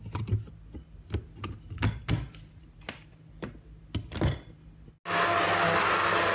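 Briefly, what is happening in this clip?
Handheld stick blender: a few clicks and knocks as it is handled and its shaft fitted.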